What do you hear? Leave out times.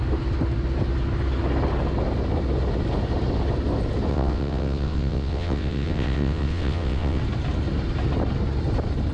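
Safari jeep driving, its engine running steadily under heavy wind buffeting on the microphone.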